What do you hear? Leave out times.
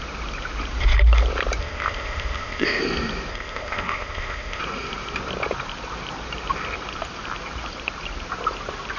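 Scuba diver's regulator underwater.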